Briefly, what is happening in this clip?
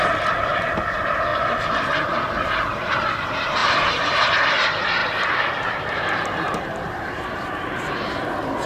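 Turbine engine of a giant-scale radio-controlled F-15 Eagle model jet in flight: a continuous jet whine and rush whose pitch wavers up and down as the model manoeuvres and passes.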